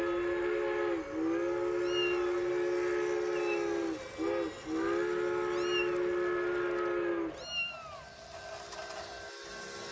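A train horn sounds a chord of several tones in three long blasts, the last breaking off about seven and a half seconds in, then continues as a fainter steady tone. A kitten gives short, high, falling mews every second or two throughout.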